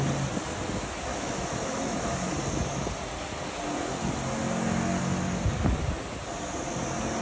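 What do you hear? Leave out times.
A steady low mechanical rumble with a low hum that swells and fades a few times.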